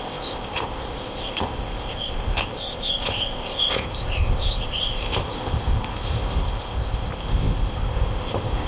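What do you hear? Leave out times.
Outdoor ambience: small birds chirping now and then over a low rumble, with a dozen or so sharp clicks and knocks scattered through it.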